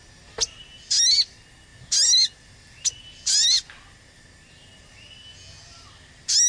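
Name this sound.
sunbird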